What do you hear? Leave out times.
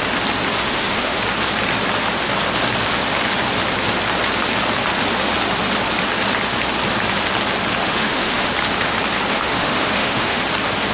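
Steady rain falling, an even hiss with a few faint drop ticks scattered through it.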